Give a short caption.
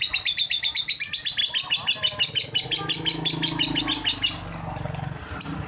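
Male lovebird chattering in fast, high, unbroken runs.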